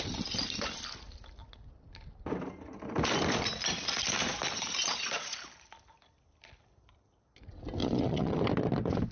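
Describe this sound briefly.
Glass bottles smashing one after another.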